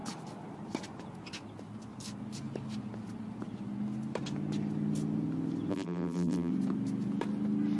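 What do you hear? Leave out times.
Tennis rally.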